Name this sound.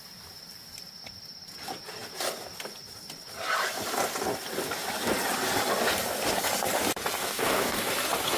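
rustling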